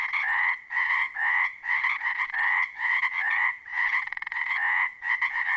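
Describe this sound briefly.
A chorus of many male Pacific chorus frogs (Pacific tree frogs) calling at once, their short calls repeating and overlapping densely.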